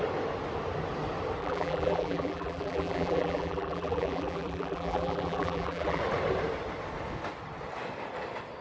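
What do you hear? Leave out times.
An express train's passenger coaches pass at speed close by, their wheels clattering over the rail joints in a continuous clickety-clack.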